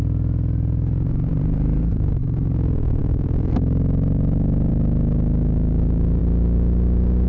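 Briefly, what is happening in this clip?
Kawasaki Vulcan Vaquero's V-twin engine pulling the motorcycle along the road, heard from on board.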